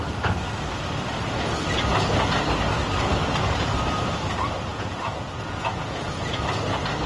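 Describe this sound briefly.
Diesel engines of Caterpillar 395 hydraulic excavators working under load, with knocks and clatter as rock is loaded into the haul trucks.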